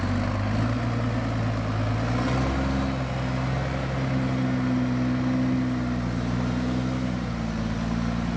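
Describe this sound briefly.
Heavy diesel engine of earthmoving machinery running hard, its speed rising and falling in steps as the machine works under load.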